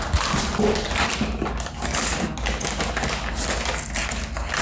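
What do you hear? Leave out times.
Handling of motherboard packaging: an anti-static plastic bag crinkling and rustling as the board is lifted from its cardboard box and slid out of the bag, with scattered knocks and thumps of the board and box.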